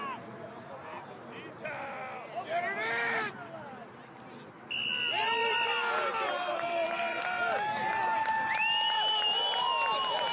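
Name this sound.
crowd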